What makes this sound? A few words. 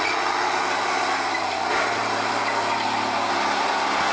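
truck engine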